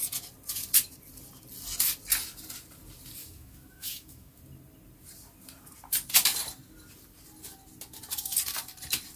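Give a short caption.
Crumpled paper ball crinkling and rustling in short, irregular bursts as a kitten bites and bats at it.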